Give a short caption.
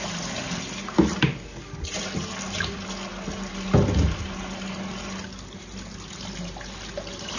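Kitchen tap running into a stainless steel sink while a plastic washing-up basin is rinsed and water splashes. There are three knocks.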